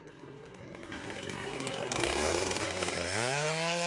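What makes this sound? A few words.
chainsaw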